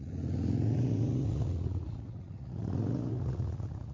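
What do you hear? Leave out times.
Harley-Davidson V-twin motorcycle engines running.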